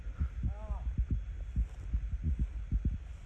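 Irregular low thumping and rumble on the microphone, with a brief voice sound a little over half a second in.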